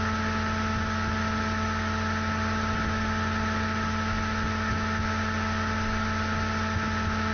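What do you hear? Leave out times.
Steady electrical hum: a low drone with several fixed higher tones over it, unchanging throughout.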